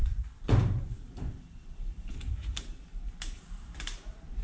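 A handful of light knocks and clunks from objects, such as a plastic water bottle, being handled and set down on a wooden workbench. The heaviest thud comes less than a second in.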